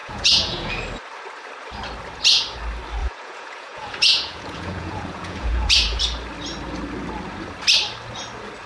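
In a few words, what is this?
ultramarine grosbeak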